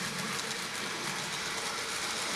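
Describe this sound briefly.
N gauge model diesel locomotives running: small electric motors whirring, with the wheels rolling on the track, steady throughout.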